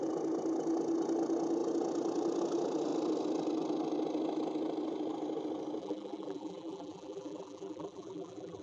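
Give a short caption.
Model Class 31 diesel locomotive's ESU Hifi sound decoder playing its diesel engine sound through the loco's small speaker, a steady engine drone under way.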